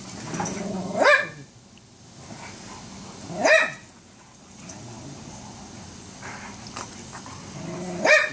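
Two dogs play-fighting, growling, with three loud, short barks spread through the struggle.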